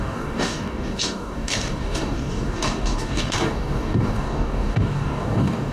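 Footsteps at a steady walking pace, one short stroke every half second or so, over a low steady background hum. The early steps are crisp clicks; from about three and a half seconds in they become heavier thuds.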